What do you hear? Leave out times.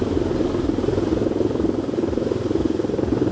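A steady engine drone with a fast low throb underneath, holding even throughout.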